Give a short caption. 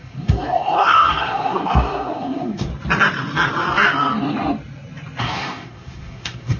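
Long, drawn-out animal yowls, three of them bending up and down in pitch.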